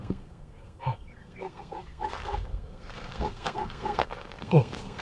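A person's short, soft vocal sounds, murmurs and breaths, coming every fraction of a second from about a second in, over faint scuffing of dry soil around a hand held in an ant mound.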